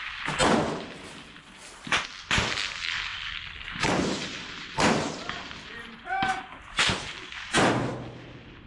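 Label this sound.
rifle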